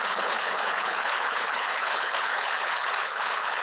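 A large crowd applauding: dense, steady clapping of many hands.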